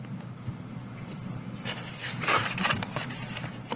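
A paperback picture book being opened: the cover and pages rustle and flap, in a short cluster of sharp rustles about two and a half seconds in.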